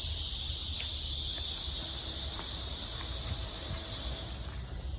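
Chorus of insects: a dense, steady high-pitched buzz that eases off near the end.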